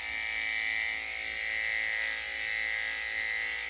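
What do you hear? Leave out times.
Electric dog grooming clippers running steadily with an even hum while clipping the dog's coat.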